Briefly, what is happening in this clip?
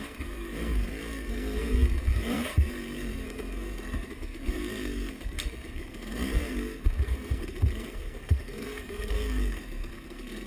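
Dirt bike engine revving up and down as it is ridden along a rough, tight trail, with sharp knocks and clatter from the bike over the ground and low wind rumble on the microphone.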